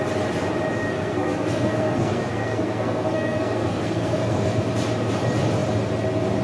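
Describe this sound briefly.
Soap-making machinery running steadily: a stainless-steel mixer churning soap chips, with a steady motor hum and a high tone held throughout.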